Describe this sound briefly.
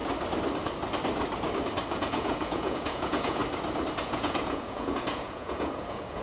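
Electric commuter train passing close by, its wheels clattering over the rail joints with a steady run of clicks.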